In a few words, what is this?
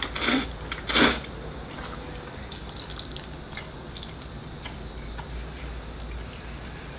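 slurping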